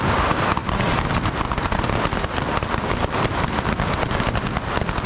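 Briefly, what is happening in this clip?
Fireworks and firecrackers going off in a burning falla monument: a dense, unbroken crackle of many small sharp bangs.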